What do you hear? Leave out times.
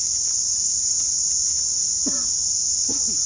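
Steady, high-pitched drone of insects in the surrounding grass and scrub, continuous and even.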